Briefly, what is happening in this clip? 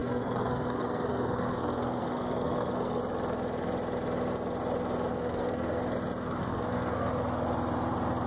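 Briggs & Stratton engine of a Troy-Bilt CSV 060 chipper-shredder vacuum running steadily, having started after a repair.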